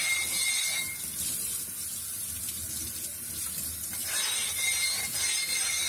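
Stainless steel stone dresser scraped along a wet diamond lapping plate, a gritty wet rubbing that eases off in the middle and picks up again near the end. It is the first-time dressing of a new plate, knocking the loose, excess diamond particles off its surface.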